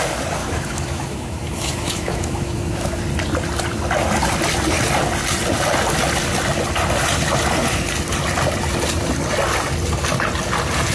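Water splashing and sloshing in a swimming pool as a swimmer strokes across it: irregular small splashes from the arm strokes over a steady wash of moving water, with a faint steady hum beneath.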